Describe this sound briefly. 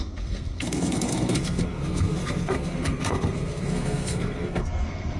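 Plastic PVC sink drain pipes being unscrewed and handled inside a sink cabinet: scraping and rattling with a few sharp knocks.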